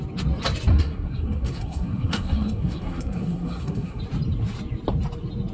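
A few knocks and footsteps as a person gets down from a metal stepladder and walks away, over a low steady rumble.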